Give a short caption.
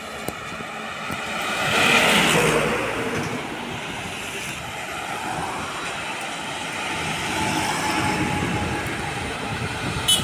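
Road traffic passing close by.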